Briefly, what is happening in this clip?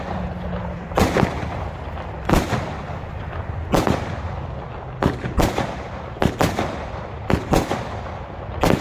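Comet 'Space Robot' 20 mm consumer fireworks battery firing shot after shot.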